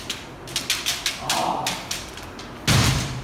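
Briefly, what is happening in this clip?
Bamboo shinai clacking lightly against each other in a string of quick taps as two kendo fencers probe.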